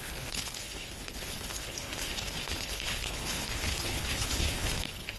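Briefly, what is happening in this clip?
Skewered chunks of meat sizzling over hot charcoal: a steady hiss with sharp crackles and pops as fat drips onto the coals.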